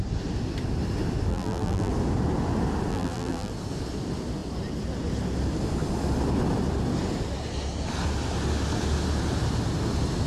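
Ocean surf breaking and washing up a sandy beach in a continuous wash, swelling louder as a wave breaks about five and a half seconds in, with wind rumbling on the microphone.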